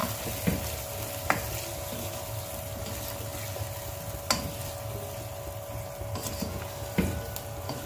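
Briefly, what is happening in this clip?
Saucy chicken and vegetables sizzling in a non-stick pan while a black spatula stirs them, with a few sharp knocks of the spatula against the pan.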